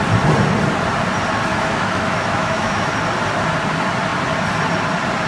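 5-gallon bottled water filling line running: a steady, even machine noise with a hiss and a faint high whine.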